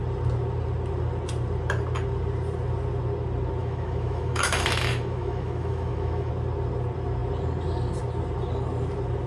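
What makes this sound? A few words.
makeup containers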